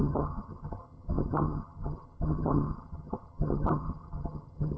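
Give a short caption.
Paintball marker firing rapid strings of shots, each string a fast, even rattle of pops, in several bursts with pauses between them.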